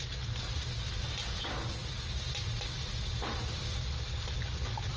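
Steak sizzling steadily on a woodstove, with a few sharp pops scattered through the hiss.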